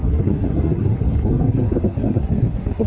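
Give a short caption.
Inside the cabin of a 2017 Volvo S90 just after starting: the engine idles under a loud, uneven rushing noise from the climate-control fan.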